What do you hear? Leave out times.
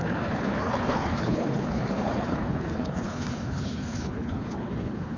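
Steady street traffic noise from cars driving past.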